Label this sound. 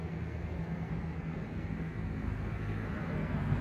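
traffic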